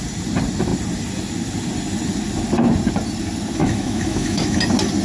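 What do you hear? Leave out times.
Ivatt Class 2 2-6-2T steam tank locomotive moving slowly, with a steady hiss of steam that grows louder over the stretch and a few sharp metallic clanks.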